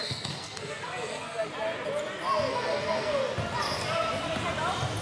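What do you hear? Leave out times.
Basketball bouncing on a hardwood gym floor.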